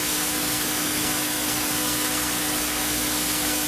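Steady hiss with a faint steady low hum, the background noise of the sound system or recording, with no answer from the congregation.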